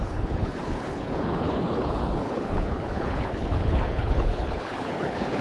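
Surf breaking and washing up the beach, with wind buffeting the microphone in uneven low rumbles.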